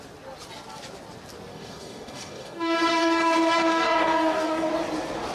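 A vehicle horn blows one long, steady, loud note for about two and a half seconds, starting about two and a half seconds in.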